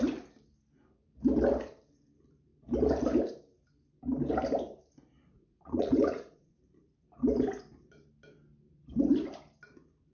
Sound effects > Natural elements and explosions
WATRBubl-Samsung Galaxy Smartphone Bubble, Glugs, Multiple, Short 02 Nicholas Judy TDC
Multiple, short bubble glugs.
glug, Phone-recording